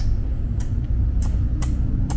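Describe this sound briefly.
Calculator keys being pressed.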